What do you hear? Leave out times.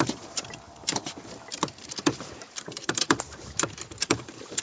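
Hand-worked flipper drive, a steel lever frame swinging fins in the water, clinking and rattling as it is pushed back and forth.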